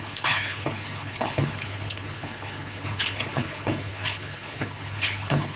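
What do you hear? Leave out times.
Metal tongs knocking and scraping against a stainless steel bowl while turning flour-coated chicken pieces.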